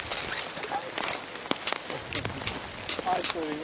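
Irregular sharp taps and clicks, several a second, with a man's voice murmuring briefly near the end.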